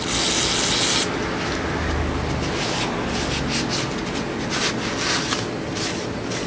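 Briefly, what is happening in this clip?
Blue paper shop towel scrubbing over the front face of an LS 5.3L engine block in a run of uneven wiping strokes, cleaning the front-cover mating surface so the gasket will seal.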